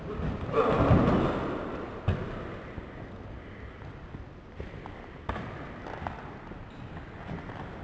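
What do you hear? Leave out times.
Indistinct voices with a few thuds of bodies and feet on gym mats during an amateur wrestling bout.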